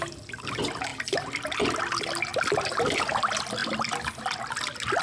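Kitchen faucet running a stream of water into a stainless steel sink basin that already holds water, with steady uneven splashing.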